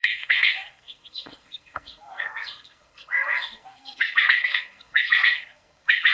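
Quail (batair) calling: a repeated phrase of three or four quick, clipped notes, about once a second, with softer calls in between.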